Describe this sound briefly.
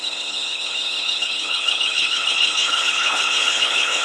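Siemens Class 350 Desiro electric multiple units: a high-pitched electric traction whine made of several steady tones as one unit pulls away.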